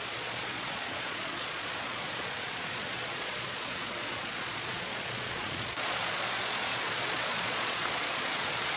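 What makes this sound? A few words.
noise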